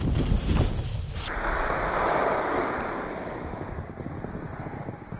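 Wind buffeting an action camera's microphone while skiing downhill. About one and a half seconds in, the low rumble changes abruptly to the hiss of skis sliding over packed snow, which fades as the skier slows.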